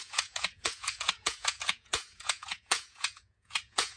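Toy gun firing a rapid series of sharp cracks, about five a second, with a short pause near the end.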